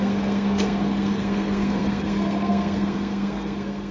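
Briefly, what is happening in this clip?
Steady indoor room hum.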